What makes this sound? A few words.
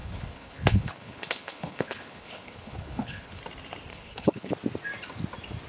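outdoor ambience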